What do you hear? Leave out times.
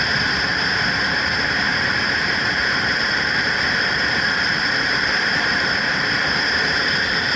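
Steady wind rush and motorcycle engine and road noise, picked up by a camera on the rider's helmet at steady cruising speed, with a few steady high tones over the rush.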